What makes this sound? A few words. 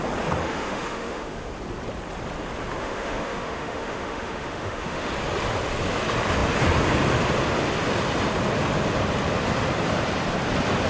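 waves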